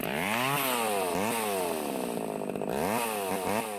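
Chainsaw engine revved hard about five times, the pitch jumping up and falling back each time, running more steadily between the revs.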